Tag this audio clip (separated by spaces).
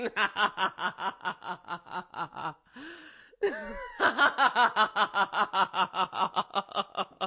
macbeth evil-laugh wicked shakespeare witch cackle voice